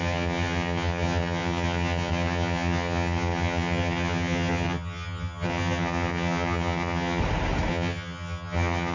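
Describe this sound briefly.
Diesel engine of a car transporter truck idling steadily.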